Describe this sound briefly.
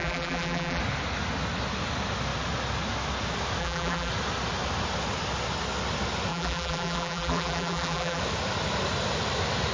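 Steady rushing of water from a small waterfall, with a low rumble underneath.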